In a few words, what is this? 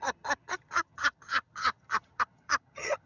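voice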